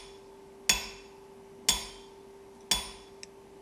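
Small steel piece dropped again and again onto the face of a Peter Wright anvil, each strike a bright ringing clink that dies away, about once a second.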